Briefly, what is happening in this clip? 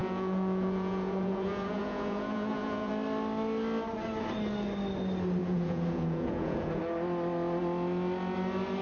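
Alfa Romeo Alfasud race car's flat-four engine at racing speed, heard from on the car. The revs climb and drop again and again through gear changes and corners, with a few short high squeals.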